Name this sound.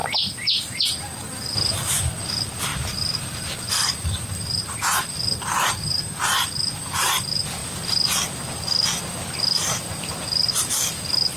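cricket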